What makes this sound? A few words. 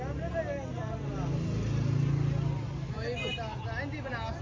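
engine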